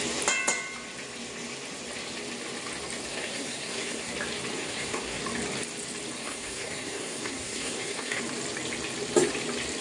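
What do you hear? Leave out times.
Cornstarch-and-egg-coated chicken drumsticks deep-frying in a stainless steel pan of oil: a steady crackling sizzle.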